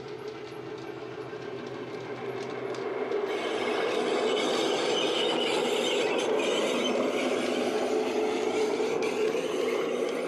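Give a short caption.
Sound decoder in a Dapol OO-gauge Class 73 model playing the locomotive's diesel engine sound through a small speaker, with faint clicks of the model's wheels on the track. It dies away.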